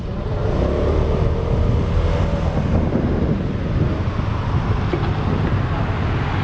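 A 125cc motorbike being ridden at road speed: its engine runs steadily under a loud, even rush of wind noise.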